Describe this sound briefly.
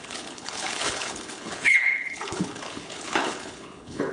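Plastic bubble wrap crinkling and rustling as it is handled over a crawling baby.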